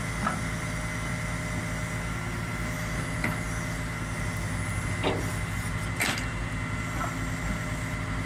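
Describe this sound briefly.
Boom truck's engine running steadily while its knuckle-boom crane and grapple are worked.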